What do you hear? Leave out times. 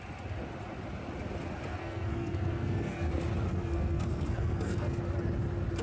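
Ride in an open golf cart.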